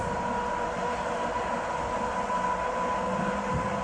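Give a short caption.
Electric commuter train running at speed, heard from inside the carriage: a steady rumble with a thin, steady whine on top.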